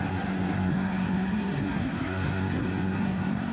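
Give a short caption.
Kubota DC-70 Plus combine harvester running while it cuts rice: a steady engine drone with a low hum.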